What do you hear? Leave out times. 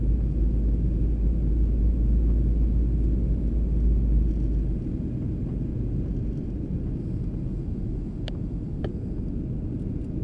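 Steady cabin rumble of a jet airliner in flight, engine and airflow noise heard from a window seat.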